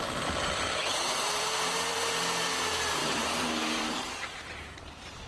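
Electric drill boring a hole through the edge of an A-frame camper panel. It runs at speed for about four seconds, the motor pitch gliding up and back down, then winds down.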